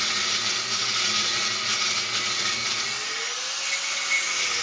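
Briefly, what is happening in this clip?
Corded angle grinder cutting through the weld on a transformer's steel lamination stack, a grinding screech over the motor's whine. The whine sags in pitch each time the disc is pressed into the cut and climbs back when it is eased off, several times over.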